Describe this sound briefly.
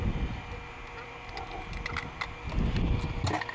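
Close-up handling noise as fishing line and a hook are retied by hand: rustling, a few sharp clicks and low bumps against the camera.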